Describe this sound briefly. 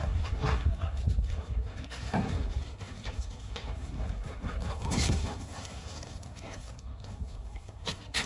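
A Labrador and an English cocker spaniel playing.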